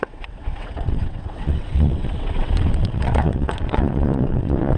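Wind rumbling on the microphone and a mountain bike rattling as it rolls down a dirt trail, building up about one and a half seconds in, with scattered clicks and knocks from the bike.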